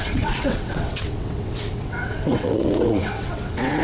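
Young yorkie-poo puppy making soft, short whines, about halfway through and again near the end, over faint clicks and rustling.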